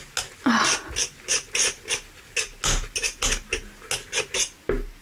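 Wire whisk scraping and clicking against the sides and bottom of a metal pot while mixing a runny flour, water and vinegar paste, in quick strokes about five a second that stop near the end.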